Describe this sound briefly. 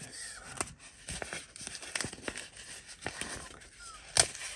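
A nylon Filofax card-holder panel being flexed and handled, its stiffened fabric and lining crinkling and rustling with many small clicks.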